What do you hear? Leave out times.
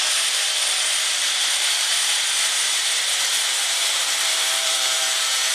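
Angle grinder with a cutting disc running steadily and cutting through 2-inch steel strap.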